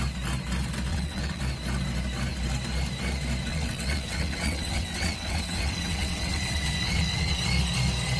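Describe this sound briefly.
Dodge Ram SRT-10's supercharged 8.3-litre V10 idling steadily and loud through a newly installed exhaust.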